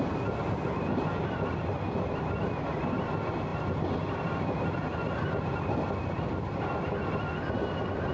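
Sanyo Electric Railway electric multiple unit running at speed: a steady rumble of wheels on rail with a thin, steady high whine over it.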